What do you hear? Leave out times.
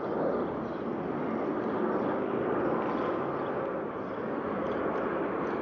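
Subway train approaching on an elevated steel structure, heard at a distance.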